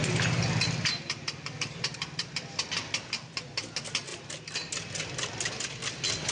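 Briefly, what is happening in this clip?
Eggs being beaten with a wire whisk in a steel bowl.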